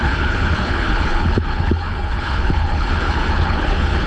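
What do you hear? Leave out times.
Steady wind rush on a moving camera's microphone, with the continuous scrape and hiss of a snowboard sliding down a snow slope.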